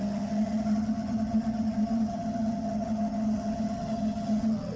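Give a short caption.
FPV quadcopter's electric motors and propellers whining at a steady, high throttle.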